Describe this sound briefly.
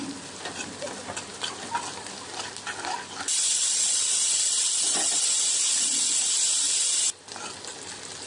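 Onion and green chillies sizzling in oil in a wok while a metal spatula stirs and scrapes the pan with short clicks.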